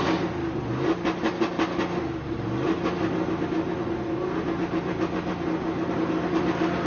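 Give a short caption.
NASCAR stock car's V8 engine heard from inside the cockpit, running hard on the oval.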